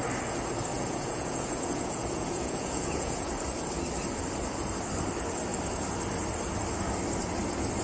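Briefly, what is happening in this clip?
Steady high-pitched chorus of summer insects, a dense shrill trilling, over a broad low background hum.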